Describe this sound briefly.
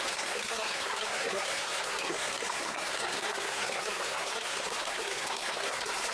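Steady, even rush of running water, like a stream or small waterfall, unchanging throughout.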